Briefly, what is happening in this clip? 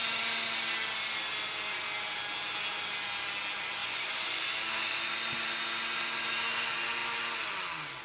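A handheld rotary tool with a felt polishing bob runs at high speed, buffing a chrome guitar tuning machine: a steady high whine over a hiss.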